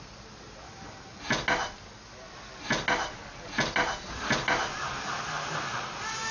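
Hard wooden clacks and knocks, four of them about a second apart, each a quick double strike, as the rails of a wooden frame are knocked together; then a steadier rasping noise near the end.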